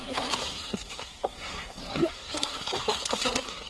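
Water splashing and sloshing around a small PVC inflatable rowboat while a hooked pike is played, with scattered knocks and clicks. A short rising squeak about two seconds in is the loudest sound.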